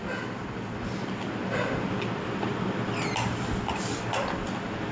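A small screwdriver backing screws out of the plastic lid of a Ganesh pull-cord vegetable chopper: faint handling, then about four light clicks between three and five seconds in.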